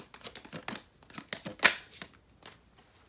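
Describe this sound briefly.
Tarot cards being shuffled and handled: a quick, irregular run of crisp card flicks and rustles.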